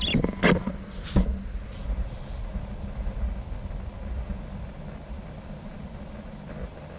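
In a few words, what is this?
gunshot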